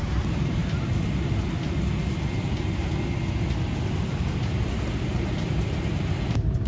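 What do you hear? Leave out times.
Jet airliner cabin noise: a steady deep engine rumble heard from inside the cabin.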